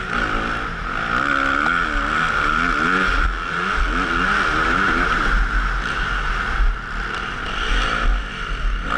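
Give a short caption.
Motocross bike engine heard from a camera mounted on the bike, revving up and falling back again and again as the rider accelerates and shifts around the track. Wind rushes over the microphone.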